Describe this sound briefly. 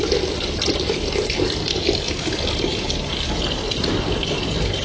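Water running steadily out of a bench-top spot laser welder's internal cooling tank through a hose on its drain port, as the old cooling water is changed.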